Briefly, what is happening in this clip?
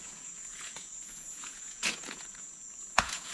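Footsteps crunching through dry leaf litter and brush on a forest floor.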